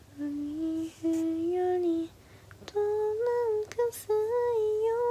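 A young woman humming a tune: a short lower phrase, then after a brief pause a longer, higher phrase, broken for a moment about three and a half seconds in.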